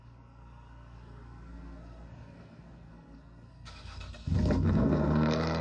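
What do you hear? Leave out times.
A 2007 Lexus IS250's 2.5-litre V6, ECU-tuned, cold-started.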